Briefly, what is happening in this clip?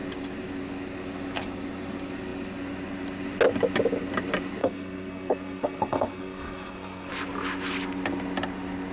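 Screwdriver and hand handling of an old Brother sewing machine's casing as its top cover is unscrewed and lifted off: scattered clicks and knocks of metal and plastic.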